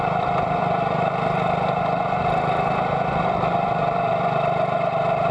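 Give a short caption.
Junior Honda quarter midget's small Honda engine running hard at a nearly constant high speed under racing load, its pitch wavering slightly through the turns.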